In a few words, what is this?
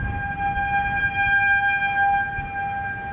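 siren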